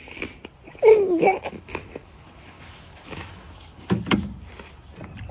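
A man chewing a mouthful of burger, with wet mouth clicks. About half a second in comes a short voiced sound falling in pitch, and a short low sound about three and a half seconds in.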